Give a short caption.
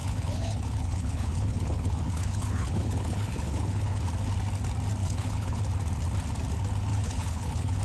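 Supercharged dragster engines running loud and steady at the starting line.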